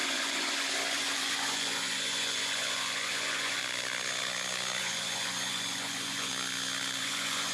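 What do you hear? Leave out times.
Align T-Rex 700 electric RC helicopter in flight: a steady whine from its main rotor and electric motor, rising and falling in pitch as it swoops past.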